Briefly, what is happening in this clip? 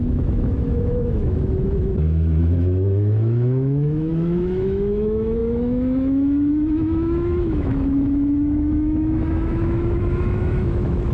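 Honda CB400 Super Four's inline-four engine through an aftermarket MIVV exhaust with the dB killer removed, under way.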